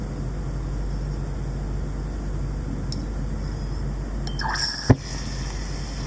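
Caesium metal reacting violently in a glass beaker of liquid: a sudden hissing fizz about four and a half seconds in with a sharp crack at its peak, then a short sizzle as it burns and dies away. A steady low hum runs underneath.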